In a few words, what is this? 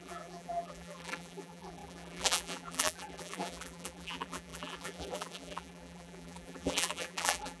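slime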